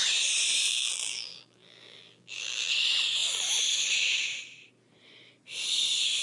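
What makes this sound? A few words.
human voice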